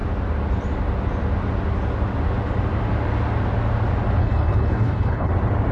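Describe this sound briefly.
Pacific National diesel-electric locomotive PN001 working hard under full power as it hauls a heavy container train up a grade. Its engine drone is steady and grows louder as it approaches.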